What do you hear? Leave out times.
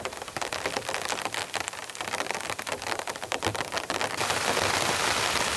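Heavy rain falling on a nylon tarp.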